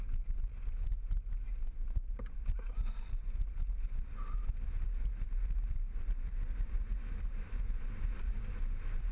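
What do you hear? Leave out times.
Steady, loud low rumble of wind buffeting the action camera's microphone as a mountain bike rolls fast down a dirt and stony trail, with tyre noise and small rattles and clicks from the bike over the rough ground.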